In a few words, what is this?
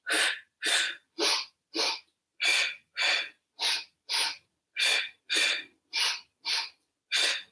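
breathing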